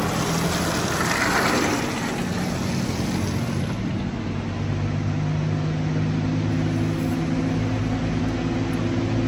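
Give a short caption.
Touch-free car wash air dryer blowers running, heard from inside the car.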